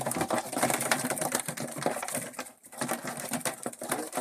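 Nylon crab gill net being hauled hand over hand over the side of a small boat: a dense, loud crackling and rasping of the mesh dragging against the hull, easing off briefly a little past halfway.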